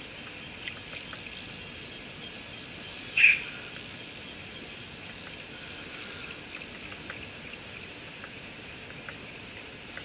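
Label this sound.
insects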